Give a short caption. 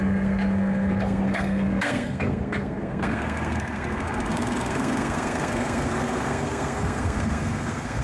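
Rear-loader garbage truck emptying a container with its hydraulic lifter: a steady hum under several sharp metal bangs as the container knocks against the lifter and hopper.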